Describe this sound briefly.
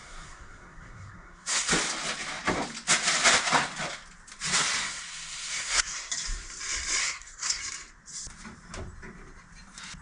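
Dishes, bowls and plastic containers clattering and knocking as they are loaded into a dishwasher rack, with a kitchen tap running steadily in the later part.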